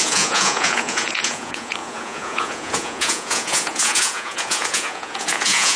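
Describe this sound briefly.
A dog's claws clicking and scrabbling fast on a tile floor as it spins and lunges.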